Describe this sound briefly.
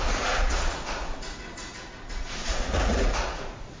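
Knocks and thuds of bar muscle-ups done from a box: feet pushing off and landing on the box and the pull-up bar rig rattling as the body swings, echoing in the room.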